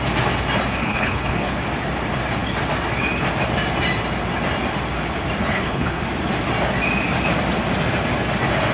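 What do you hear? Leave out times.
Passenger coaches rolling over a timber trestle railway viaduct, a continuous rumble with clickety-clack of wheels over rail joints.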